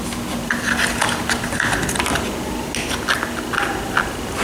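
Small plastic toy kitchen pieces clicking and tapping as they are handled and set down on a table: about a dozen light, irregular clicks, the sharpest near two seconds in.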